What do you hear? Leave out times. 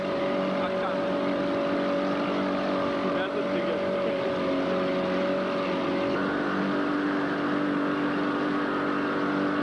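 Motorboat engine running in a steady drone.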